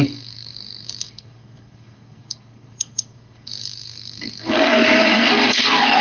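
A dynamics cart rolling along a metal track for about two seconds, with a sharp click at the midpoint as it strikes the spring bumper on a force sensor and rebounds. Near the start there is a short buzz rising in pitch, and between the two there are a few faint ticks.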